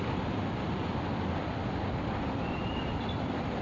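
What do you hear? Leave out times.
Steady roar of city road traffic.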